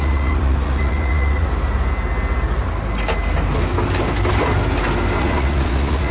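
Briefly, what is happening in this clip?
Heavy diesel earthmoving machinery running steadily with a deep engine drone, with scattered knocks and clanks over it. A faint, regularly interrupted high beep runs underneath.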